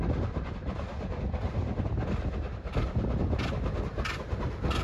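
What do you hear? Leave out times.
A steam-hauled train approaching and growing steadily louder.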